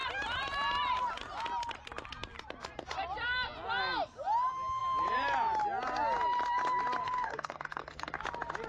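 Excited shouting and cheering from several overlapping voices, many of them high-pitched children's, with long drawn-out yells about halfway through.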